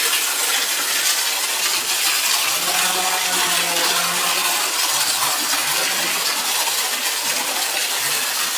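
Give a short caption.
Water gushing steadily from an inlet jet into a shallow pool that is still being filled, a constant splashing rush.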